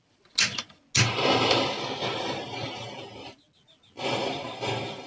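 A butane torch lighter clicks twice, about a second apart; the second click lights it and a faint hissing flame follows for about two seconds. Faint crackling comes later as the matchstick heads catch fire.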